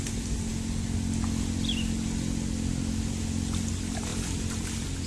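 Steady low hum of a motor running, with two brief high chirps, one about one and a half seconds in and one near the end.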